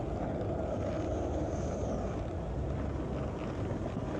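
Skateboard wheels rolling steadily over pavement, a continuous low rolling noise, with wind on the microphone.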